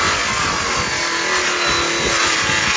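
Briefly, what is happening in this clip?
Cordless power saw running and cutting through the wooden door and jamb.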